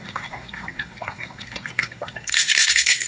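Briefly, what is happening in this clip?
Grenade-shaped bottle of The General's Hot Sauce Shock and Awe being handled and its cap worked open.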